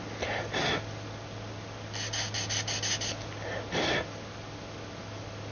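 400-grit sandpaper rubbed back and forth on a plastic model-kit part in two short runs of quick, even strokes. Each run is followed by a single puff of breath blowing the sanding dust off the part.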